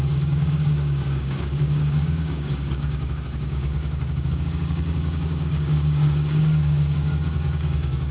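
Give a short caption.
Unimog engine running steadily under load as it crawls along a rough forest trail, heard from inside the cab.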